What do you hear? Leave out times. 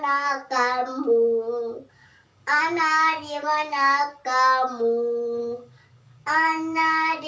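A young girl singing solo without accompaniment, in three phrases with held notes and short breaks for breath between them.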